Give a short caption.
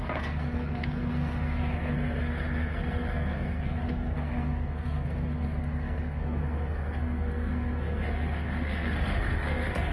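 Steady low mechanical hum with a constant pitch.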